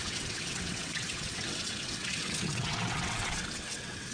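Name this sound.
water tap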